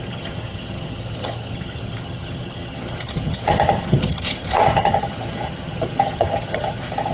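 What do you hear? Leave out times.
Vegetable sauce simmering softly in a frying pan around a block of instant noodles.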